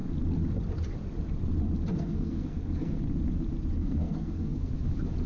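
Steady low rumble of a fishing boat's motor running at trolling speed, with wind buffeting the microphone.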